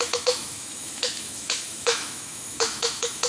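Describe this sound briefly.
White-lipped peccary clacking its teeth.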